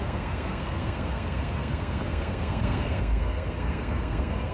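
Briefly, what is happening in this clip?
Steady city traffic rumble, heaviest in the low end, with no single vehicle standing out.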